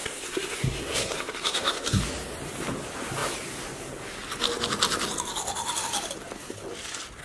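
Manual toothbrush scrubbing teeth: faint, rapid back-and-forth brushing strokes in two runs, with short pauses between.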